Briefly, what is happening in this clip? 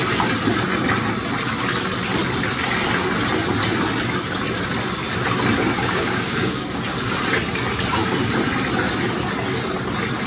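Water running steadily in a bathtub, splashing as a wet Shih Tzu is washed under it.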